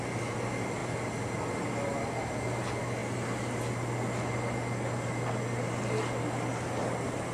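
Steady indoor background noise: a constant hiss with a low hum and a faint high steady tone, with no clear events.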